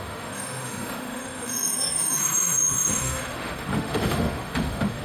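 Diesel front-loader garbage truck running as it drives along, with a thin high squeal from about a half to three and a half seconds in, then a few knocks and rattles.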